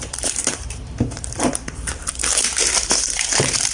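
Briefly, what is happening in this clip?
Plastic packaging crinkling as it is handled and unwrapped by hand, with scattered small crackles.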